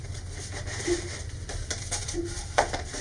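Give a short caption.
Paper model-rocket transition shroud and cardboard body tube handled and turned in the hands: faint rubbing and scattered light clicks, two of them sharper, over a low steady hum.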